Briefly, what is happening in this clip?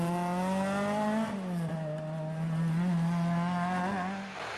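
Opel Manta 400 rally car's four-cylinder engine driven hard past on a gravel-strewn stage. The engine note falls as the car slows for the bend.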